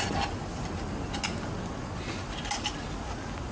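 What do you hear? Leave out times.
Sharp metallic clinks and knocks as a small pneumatic wheel's metal hub is worked along a steel axle rod against a washer.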